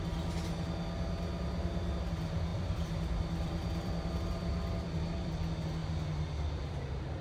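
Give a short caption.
Cabin sound of a Blue Bird Ultra LF CNG bus under way, its Cummins Westport B Gas Plus natural-gas engine and Allison B300R automatic transmission running with a low hum and a whine that rises in pitch as the bus accelerates.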